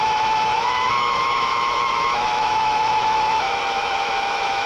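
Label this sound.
radio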